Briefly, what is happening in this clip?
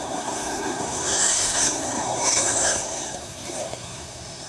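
Electric motor and gear drivetrain of a stock Losi Night Crawler RC rock crawler whirring in short bursts as it climbs over log rounds. A few sharp knocks come from the tyres and chassis striking the wood.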